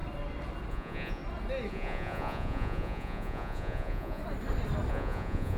Zhongshan Park Station, Shanghai - walking into Station
From the mall to the subway station, Train stops, Voice message broadcasting station, Trains traveling through, Binaural recording, Zoom H6+ Soundman OKM II